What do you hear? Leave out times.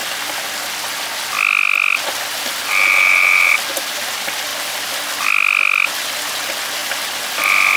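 Tree frog calling.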